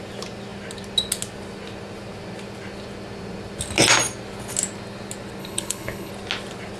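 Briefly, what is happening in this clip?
Scattered small metallic clicks and clinks as a small screwdriver and an M3 bolt are handled, running the bolt through a freshly tapped hole in a 3D-printed plastic part.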